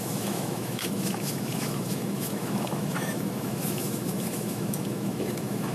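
A few faint, sharp snips of dissecting scissors cutting through a pig's sternum and rib cage, over a steady low room hum.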